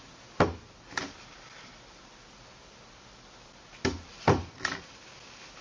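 Chrome ACE desk stapler driving staples through layers of card: six sharp clacks, three near the start and three more about three and a half seconds in.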